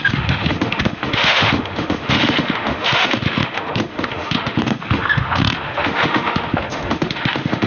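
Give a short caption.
Aerial fireworks display: a running stream of bangs, pops and crackles from shells launching and bursting, with a few short stretches of hissing crackle.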